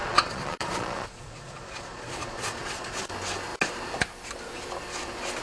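Phillips screwdriver turning out the screws that hold a lawnmower carburetor to its fuel tank: faint scattered ticks and light scraping of the bit in the screw heads.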